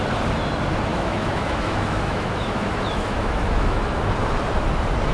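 Tecnomar Evo 55 motor yacht passing under way: its engines running with water rushing along the hull, a steady deep rumble.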